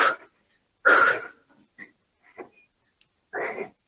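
A woman breathing hard during a cardio exercise: three breathy exhales, the first two about a second apart and the third near the end, with a couple of faint ticks in between.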